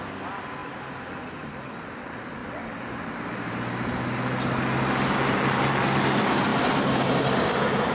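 A motor vehicle passes by, its engine and tyre noise swelling to a peak about six and a half seconds in and then fading. Underneath runs a steady high insect buzz.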